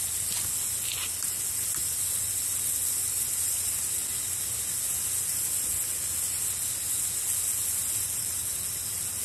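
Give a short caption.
Small handheld fireworks burning with a steady fizzing hiss.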